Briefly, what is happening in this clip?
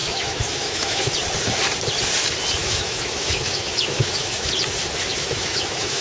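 Rural outdoor ambience: a steady high hiss of insects with a few scattered bird chirps, and faint rustling as a seedling in a plastic polybag is handled in long grass.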